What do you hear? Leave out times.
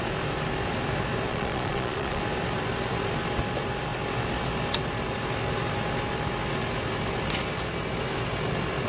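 Steady drone of a Liebert precision cooling unit running, its airflow carrying a constant hum. A few brief clicks and taps come through it, from hands and tools working on contactor wiring in the open electrical panel.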